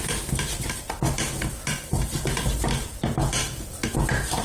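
Wooden spoon working thick choux paste in a stainless steel saucepan, with irregular knocks and scrapes against the pan a few times a second. The panade is being dried out on the heat, the desséchage stage of choux pastry.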